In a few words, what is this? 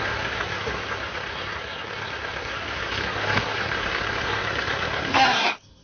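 motor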